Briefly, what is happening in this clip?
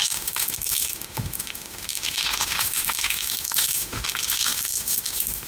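Soaked, mushy recycled soap pieces being squeezed and kneaded by hand in a glass bowl: soft, wet crackling crunches as the soap is pressed and broken apart.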